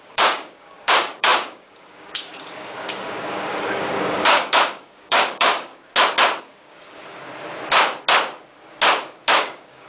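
Pistol shots in a USPSA stage, fired mostly in quick pairs (double-taps), about fourteen shots with short gaps between the pairs, in an indoor range.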